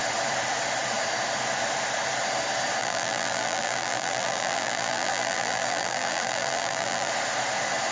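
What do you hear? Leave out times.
DataVac electric duster running steadily, its blower pushing a constant stream of hot air with a faint whine over the rush. The heated air is blasting built-up residue out of a vaporizer cooling chamber.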